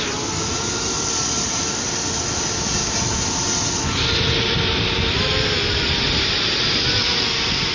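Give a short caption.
Steady rush of a waterfall and wind, with the thin whine of a DJI Mavic Air drone's propellers as it lifts off and climbs.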